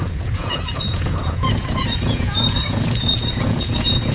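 Kayak cart wheels rolling over asphalt under a loaded fishing kayak, a continuous low rumble with rattling of the mounted gear, and short high chirps over it.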